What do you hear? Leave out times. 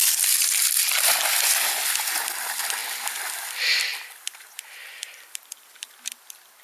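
Pebbles crunching underfoot and a dog splashing hard through shallow river water.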